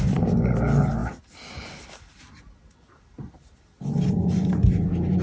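A dog vocalizing in low, drawn-out stretches. It stops for a couple of seconds partway through, then starts again.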